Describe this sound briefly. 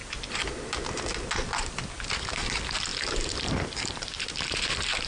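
Plastic packaging, bubble wrap and a plastic bag, crinkling and rustling as it is handled and opened by hand, with many irregular sharp crackles.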